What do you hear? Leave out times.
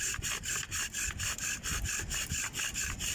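Bow drill spinning a wooden spindle in a chaga hearth.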